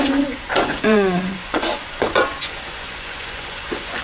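Ground chili and spice paste sizzling and bubbling in hot oil in a metal wok while a metal spatula stirs it, knocking and scraping sharply against the pan a few times in the first half.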